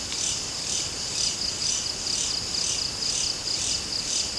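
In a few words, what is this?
cricket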